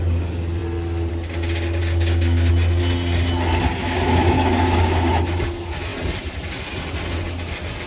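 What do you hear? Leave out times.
Loaded grain hopper cars of a freight train rolling slowly past on the rails, with short pitched squeals now and then.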